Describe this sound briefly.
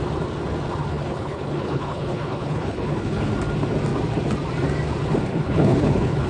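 Heavy rain on a car's roof and windows, heard from inside the moving car over the steady low hum of the engine and tyres on the wet road.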